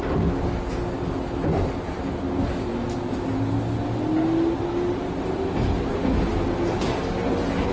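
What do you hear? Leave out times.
JR West Series 103 electric train pulling away, heard from inside the passenger car: a few sharp clanks and knocks.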